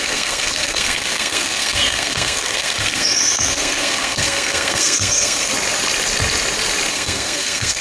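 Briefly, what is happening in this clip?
Soft rustling and small taps of soil being handled while cabbage seedlings are planted, with short bird chirps now and then.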